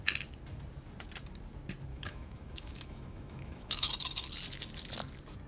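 A handful of ten-sided dice rolled for a skill check: a few soft clicks, then a loud clatter lasting under a second about three and a half seconds in.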